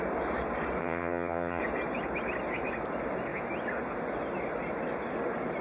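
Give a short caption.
Distant jet noise from an Airbus A330-223's twin Pratt & Whitney PW4168A turbofans at takeoff power as the airliner lifts off and climbs away, a steady rushing sound. Small birds chirp faintly over it.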